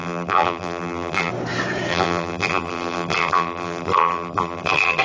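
A wooden spoon knocking and scraping tuna out of a tin can over a glass mixing bowl: a run of sharp knocks and clinks, some with a short metallic ring.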